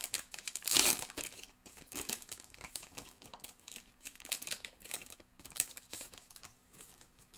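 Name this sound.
card pack wrapper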